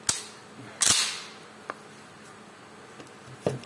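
Derya Carina CMX-100 shotgun firing 32 g slugs: two sharp reports less than a second apart, the second louder with a short echoing tail. A light click follows, then a heavier clunk near the end as the gun is handled.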